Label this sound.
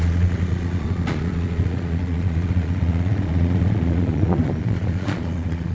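auto-rickshaw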